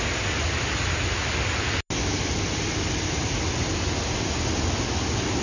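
Waterfall rushing steadily: an even hiss with a strong low rumble underneath. The sound drops out for an instant about one and a half seconds in.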